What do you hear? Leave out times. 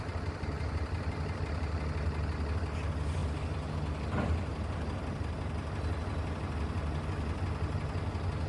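Steady low drone of heavy idling engines and cargo-handling machinery on a container terminal quay.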